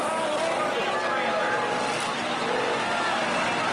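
Many race car engines running together on the track, a steady dense noise, under a grandstand crowd talking and calling out.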